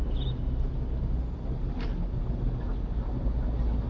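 Steady low rumble of city street ambience, such as traffic and wind on the microphone, with a short high chirp near the start and a single sharp click about two seconds in.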